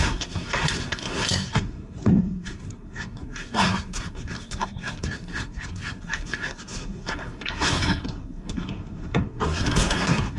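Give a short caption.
Hand work on a tractor's spin-on oil filter: a cup-type filter wrench being fitted and turned to loosen the filter, giving scattered metal clicks, scrapes and knocks.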